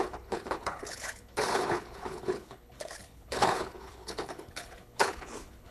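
Ice cubes being scooped and dropped into a stainless-steel Boston shaker tin, clattering in about five separate bursts.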